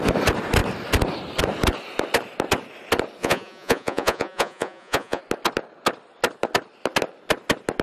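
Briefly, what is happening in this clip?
An 81-shot Dempsey Roll fireworks cake firing salute shots.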